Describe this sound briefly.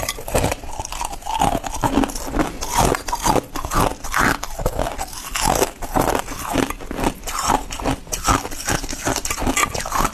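Ice being bitten and chewed close to the microphone: loud, dense, unbroken crunching and crackling.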